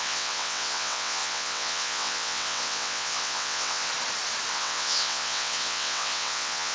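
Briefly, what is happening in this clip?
Steady rain falling: an even hiss.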